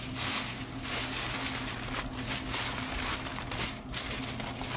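Aluminum foil crinkling and crackling as a sheet is pulled over a disposable aluminum pan and pressed down around its rim, with a faint steady hum underneath.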